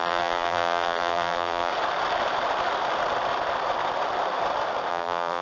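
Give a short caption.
Rain falling hard on a Jeep Wrangler's roof and windshield with tyres hissing on the wet road, heard through a dashcam microphone inside the cab.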